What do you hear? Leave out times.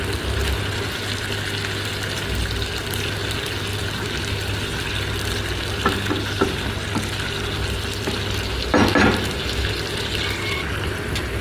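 Shrimp and mushrooms sizzling steadily in sauce in a frying pan while a wooden spatula stirs them.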